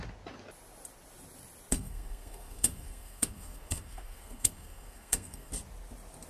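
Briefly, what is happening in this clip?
Work at a hand-knotting carpet loom.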